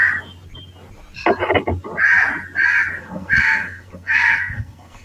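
A bird cawing faintly and repeatedly: about six short, harsh caws spaced under a second apart, with a few clicks about one and a half seconds in.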